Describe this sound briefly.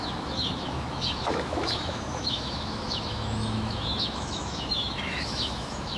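Small birds chirping and singing continuously in quick high notes, over a steady background hiss of open-air ambience.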